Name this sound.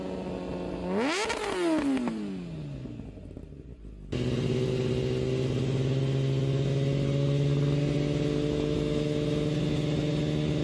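motorcycle engine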